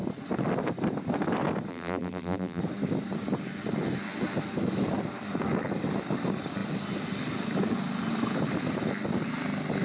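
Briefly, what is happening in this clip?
Disaster-prevention helicopter hovering low and settling onto the ground, its turbine engines running at flight power.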